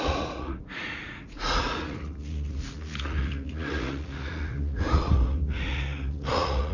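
A hiker breathing hard and fast from the exertion of a steep climb, a quick run of gasping breaths close to the microphone, with a steady low rumble underneath from about one and a half seconds in.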